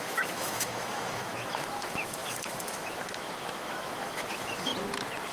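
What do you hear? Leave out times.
Young Light Sussex chicken foraging, giving short soft peeps and clucks scattered through, with sharp ticks in between.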